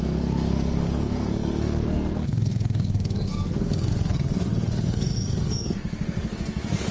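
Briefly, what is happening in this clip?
Honda Cub four-stroke flat-single engine running steadily under way.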